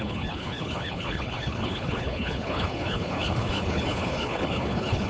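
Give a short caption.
A flock of geese honking, many short calls in quick succession over a steady rushing background.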